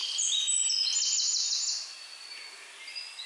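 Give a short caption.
Small songbirds singing: a run of varied high phrases.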